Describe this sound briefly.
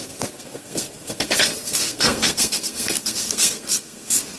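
Old pug nuzzling and snuffling with its face pressed into a fabric blanket: irregular scratchy rustling and short sniffs.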